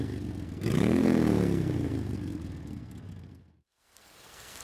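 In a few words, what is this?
thunderstorm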